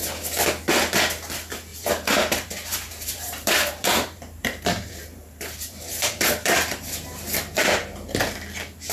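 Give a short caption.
Cards being handled and laid down on a table.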